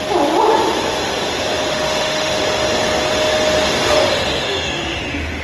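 Canister vacuum cleaner running with a steady whoosh, with a brief, louder wavering squeal about half a second in. Its pitch sinks and the sound eases off near the end.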